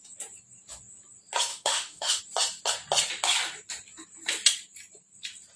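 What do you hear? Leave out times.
Close-up mouth sounds of a person eating fried instant noodles.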